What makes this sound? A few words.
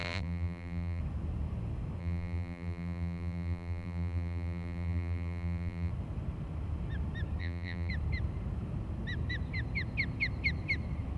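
osprey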